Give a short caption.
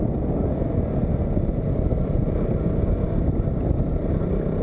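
KTM RC 200's single-cylinder engine running under way, its pitch slowly rising and falling with the throttle, under a heavy rush of wind on the on-bike camera.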